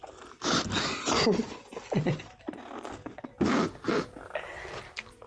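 Boys' wordless vocal outbursts: about five short, breathy bursts with falling cries, spread over the few seconds.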